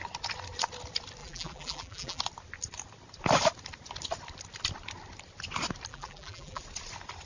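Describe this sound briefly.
Close-miked eating sounds: fingers mixing and squeezing rice into oily mutton curry, with wet chewing and mouth clicks in a dense, irregular run of small clicks.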